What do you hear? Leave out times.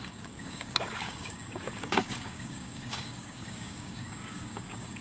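Water sloshing and splashing in short irregular bursts, with scattered sharp clicks and knocks, over a faint steady high-pitched hiss.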